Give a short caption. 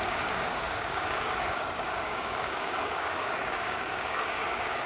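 Handheld gas torch burning with a steady, even hiss as its flame chars painted plywood.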